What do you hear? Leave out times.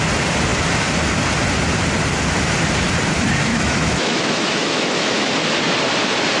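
Rushing water noise of a tall waterfall close by, steady throughout. Its tone changes abruptly several times.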